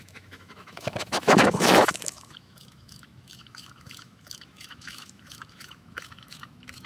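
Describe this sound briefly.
Golden retriever lapping water from the trough of a portable dog water bottle.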